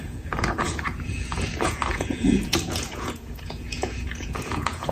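Close-miked chewing with soft, irregular wet mouth clicks, and a few light clicks of a plastic fork picking food from a takeout tray.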